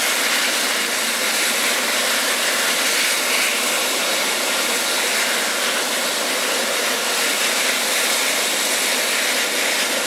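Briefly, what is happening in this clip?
Eurocopter EC135 air-ambulance helicopter running on the ground: a steady whine of its twin turbine engines with the whirr of the turning main rotor and fenestron tail fan, holding a constant pitch and level.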